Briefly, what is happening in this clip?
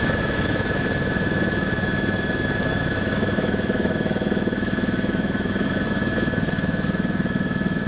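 Single-turbine helicopter (Eurocopter AS350 A-Star type) running steadily. A constant high turbine whine sits over the low drone of engine and rotor.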